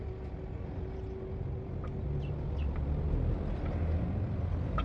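A low, uneven rumble, with a few light clicks and knocks of hand tools being worked under a tractor.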